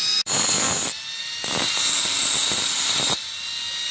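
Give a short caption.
Electric angle grinder with an abrasive disc grinding the steel of a leaf-spring cleaver blade.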